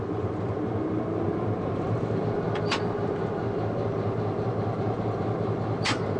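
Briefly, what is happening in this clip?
EMD 645E3B turbocharged diesel locomotive engine running steadily, heard inside the cab.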